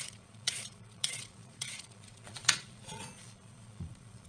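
A Y-peeler with a toothed blade scraping down a raw carrot in quick strokes, about two a second, for the first half. Then a sharp click, and a knife knocking once on the wooden chopping board near the end as it cuts the carrot.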